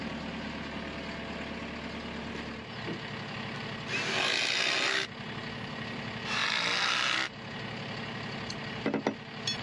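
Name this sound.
power drill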